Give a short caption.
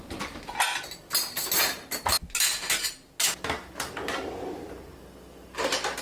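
Crockery and cutlery clinking and knocking as a dishwasher is unloaded, a dense string of sharp clatters.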